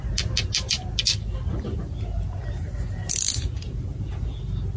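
A quick run of light clicks and taps as plastic gel polish bottles are handled, then, a little past halfway, a short rasping snip of scissors cutting the plastic wrap on a bottle.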